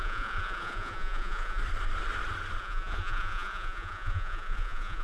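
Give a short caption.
Sea kayak surfing a breaking wave in to the beach: water rushing and foaming around the hull, with wind buffeting the camera microphone.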